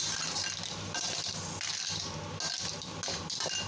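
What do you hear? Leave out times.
Clams in their shells being stirred in a steel wok.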